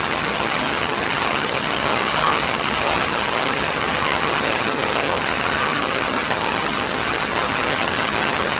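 Heavy tropical rain pouring down steadily, an even rushing hiss with no breaks.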